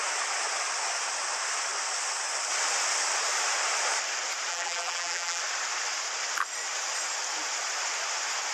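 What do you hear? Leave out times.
Mountain headwater stream rushing over boulders and small cascades: a steady rushing that starts a moment in and holds level.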